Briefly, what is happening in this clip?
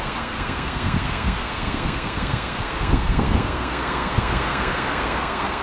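City street traffic from below: a steady wash of cars and a van driving past.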